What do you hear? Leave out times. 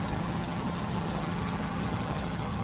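Car engine running steadily, heard from inside the car.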